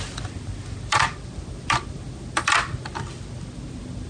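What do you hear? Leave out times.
Clear slime being squeezed and poked by hand, giving irregular sharp clicking pops, sometimes several close together, over a faint low hum.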